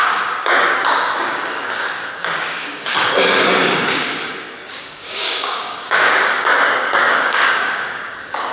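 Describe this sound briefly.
Table tennis rallies: the ball clicking back and forth between bats and table in quick succession, each hit ringing on in the hall.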